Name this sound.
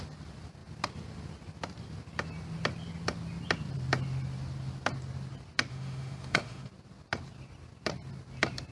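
wood batoning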